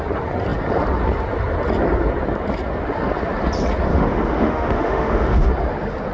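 Boeing 777's twin jet engines at takeoff power as it climbs away, a steady deep rumbling noise. Wind buffets the microphone, gusting harder near the end.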